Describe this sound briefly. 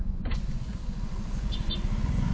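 Car engine and road rumble heard inside the car's cabin, the engine's pitch rising and falling a couple of times as it speeds up and slows.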